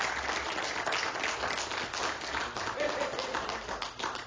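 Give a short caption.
People clapping and applauding.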